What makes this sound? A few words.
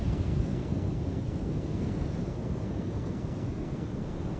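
ocean surf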